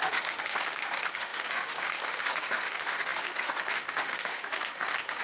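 Spectators applauding: many hands clapping in a dense, steady patter.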